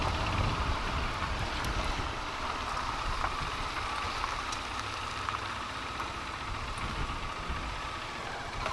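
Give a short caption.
Bajaj Dominar 400 motorcycle on the move: steady engine and road noise with wind on the microphone.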